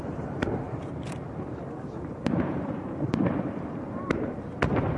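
Aerial fireworks shells bursting: several sharp bangs, roughly one a second, over a continuous low rumble of the display.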